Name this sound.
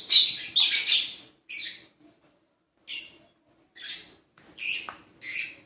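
bird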